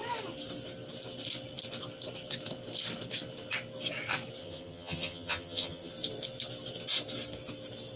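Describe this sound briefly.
Crab being eaten by hand: irregular small clicks and smacks from shell being picked apart and from chewing.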